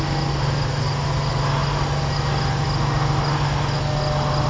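Crickets chirping faintly and steadily over a low, steady hum.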